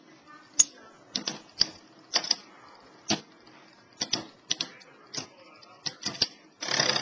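Two metal-wheeled Beyblade spinning tops, Lightning L-Drago 100HF and Rock Aries ED145B, clashing in a plastic stadium: sharp metal clicks at irregular intervals. About seven seconds in, this turns into a dense burst of rapid rattling as the tops grind against each other.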